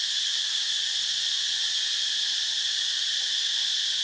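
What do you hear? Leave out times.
Steady, continuous chorus of insects shrilling at several pitches at once, with no pauses.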